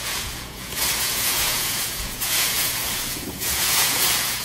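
A rough hissing noise that comes in several surges of about a second each.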